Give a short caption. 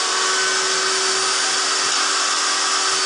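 Makita table saw running with a steady whine.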